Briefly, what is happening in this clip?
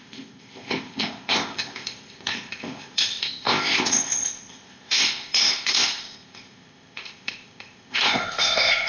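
Steel tools and parts clanking and clinking against a truck's leaf spring and frame as the spring is worked loose. A string of separate knocks.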